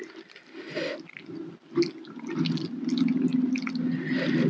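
Fingers squeezing and mixing rice and vegetables into wet chili sambal in a stone mortar: soft wet squishing with small clicks. It grows louder and denser from about halfway in.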